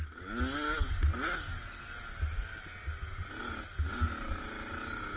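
Motocross bike engine being ridden hard, its revs climbing and dropping several times as the rider accelerates and shifts. Heavy, irregular low buffeting from wind and bumps hits the helmet-mounted microphone.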